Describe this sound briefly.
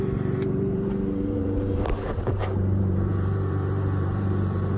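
Cordless handheld paint sprayer's small built-in compressor running with a steady hum while spraying a coating.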